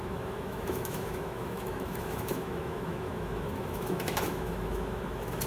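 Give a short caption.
Guinea pigs scrabbling and hopping in wood-shaving bedding and plastic trays, with scattered light knocks.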